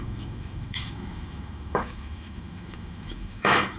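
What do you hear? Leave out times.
Knitting needles clicking and scraping against each other while stitches are purled two together in thick yarn: scattered single clicks.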